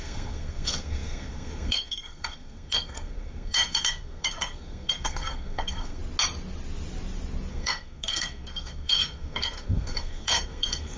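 Metal spoon clinking against a cut-glass bowl and a ceramic bowl while spices are spooned out: a dozen or so sharp, ringing clinks at irregular intervals.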